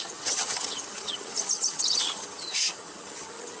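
Honey bees buzzing over an open brood box, a faint steady hum. A brief rustle comes near the middle, and a few short high chirps come a little under two seconds in.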